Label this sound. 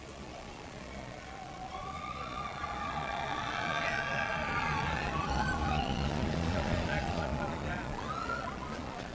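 roller coaster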